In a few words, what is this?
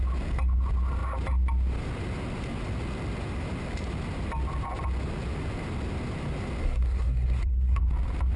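metal parts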